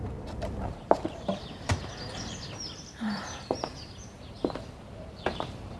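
Garden birds chirping and twittering, with several separate sharp clicks over a low outdoor background.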